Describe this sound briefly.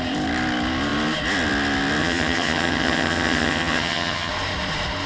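Motocross bike engine revving as it is ridden.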